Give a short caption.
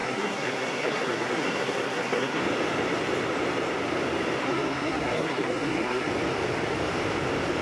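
Long freight train rolling past at speed: the wheels and wagon bodies of a rake of covered hopper wagons rumble and rattle over the rails.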